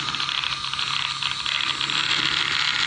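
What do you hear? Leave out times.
Battery-powered wooden-railway toy train's small electric motor and gears whining.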